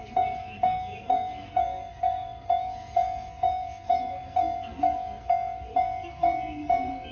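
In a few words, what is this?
level crossing bell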